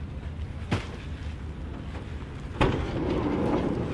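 Hand cart loaded with gear being pulled across asphalt and unloaded, over a steady low rumble. There is a sharp click about a second in, then a thump near the three-second mark followed by about a second of rattling.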